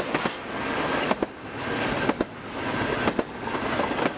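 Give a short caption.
Double-stack intermodal container well cars rolling past close by, the wheels clattering over the rails in a steady repeating rhythm under a continuous loud rumble, with a faint high whine running underneath.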